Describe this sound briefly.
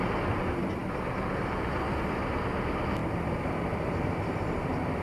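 Car being driven: steady engine and tyre noise on the road.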